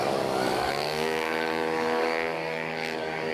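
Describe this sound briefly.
Yamaha Mio J automatic scooter with a 130cc race-tuned engine running hard.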